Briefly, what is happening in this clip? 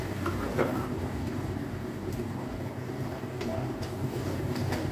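Steel spatula stirring and scraping fried leafy greens in a kadai, with scattered clicks and taps of metal on the pan, over a steady low hum.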